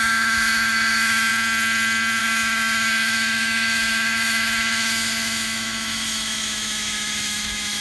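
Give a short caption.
Hirobo Freya model helicopter's glow engine and rotors running steadily in a low hover, with a high whine.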